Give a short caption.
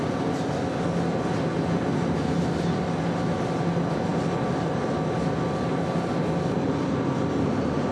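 XGJ550 vertical wood sawdust pellet mill running: a loud, steady mechanical drone with a few constant hum tones.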